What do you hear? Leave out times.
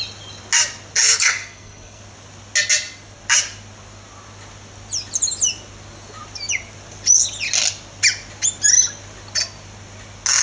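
Tui singing: broken phrases of high whistled notes and pitch glides mixed with sharp clicks, with short pauses between phrases.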